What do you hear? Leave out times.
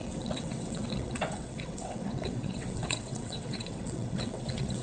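A domestic cat faintly chewing scraps of turkey meat, with small irregular mouth clicks and smacks, as she has trouble getting the pieces into her mouth.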